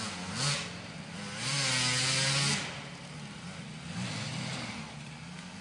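Several off-road enduro motorcycle engines revving up and down together as riders struggle up a muddy slope, with a loud held high rev from about one and a half to two and a half seconds in.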